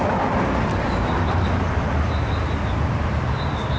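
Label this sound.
ambient noise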